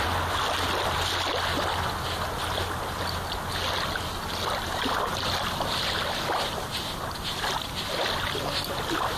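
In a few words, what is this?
dog digging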